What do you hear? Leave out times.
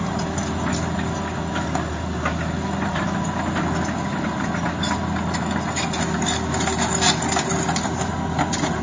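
Heavy diesel construction machinery running steadily.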